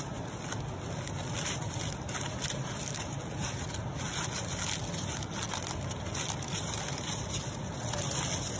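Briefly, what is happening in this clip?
Aluminium foil crinkling and crackling in quick irregular bursts as a foil packet is peeled open by hand, over a steady rush of flowing water.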